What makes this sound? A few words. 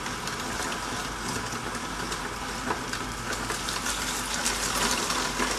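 meat mincer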